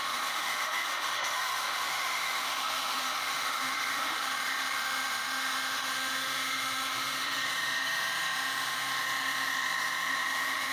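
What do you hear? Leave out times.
Countertop blender motor running continuously at a steady speed, an even motor whine.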